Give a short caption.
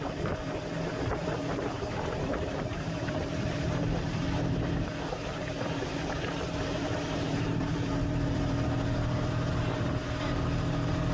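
A boat's diesel engine running steadily over a continuous hiss.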